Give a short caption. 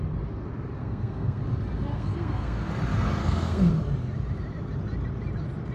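Steady low engine and road rumble heard inside a moving car.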